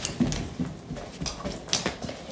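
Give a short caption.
Hungarian vizsla playing tug of war with a blanket.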